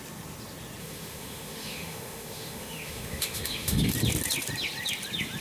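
A small bird singing: a few faint falling chirps, then from a little past halfway a quick run of falling notes, several a second. A low thump about four seconds in is the loudest sound.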